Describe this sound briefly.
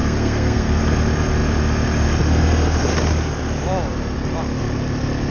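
Yamaha ATV engine running under throttle as the quad rides a trail.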